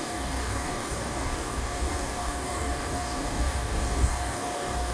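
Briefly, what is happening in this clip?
Belt grinder running steadily while an inlaid knife handle is ground against the belt over its contact wheel: an even rush of noise with a steady whine running through it.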